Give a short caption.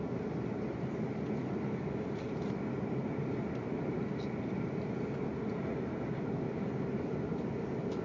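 Steady running noise inside a Class 350 electric multiple unit travelling at speed: the low rumble of wheels rolling on the rails, with a few light clicks from the track.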